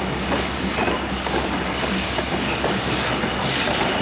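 Passenger coaches rolling past close by: a steady low rumble with their wheels clicking over the rail joints, and a faint thin high whine.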